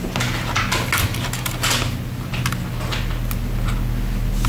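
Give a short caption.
Scattered small clicks and taps of fingertips on the parts of an opened iPhone 8 Plus, handling the lifted display and the metal connector cover and cables inside.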